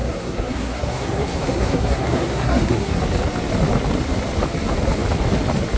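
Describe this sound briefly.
1984 Johnson 70 hp three-cylinder two-stroke outboard running under way.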